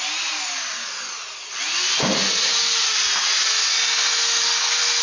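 Corded electric drill running, boring a centre hole through a PVC pipe end cap. It gets louder about one and a half seconds in, with a knock, and its motor pitch starts to drop near the end as it slows.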